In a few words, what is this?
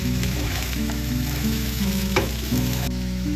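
frying pan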